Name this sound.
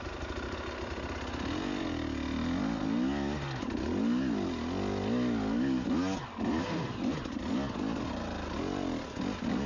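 dirt bike engine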